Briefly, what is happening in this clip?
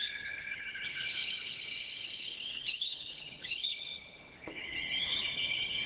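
A chorus of birds calling over one another: warbling trills, whistles and quick falling chirps.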